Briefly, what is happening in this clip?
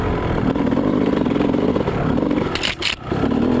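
2001 Honda CR250's 250 cc two-stroke single, fitted with a 10 oz flywheel weight, revving up and down under load on a trail ride, with a few sharp knocks along the way.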